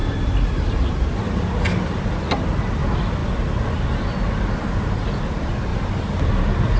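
Steady low outdoor rumble, with two faint clicks about one and a half seconds in.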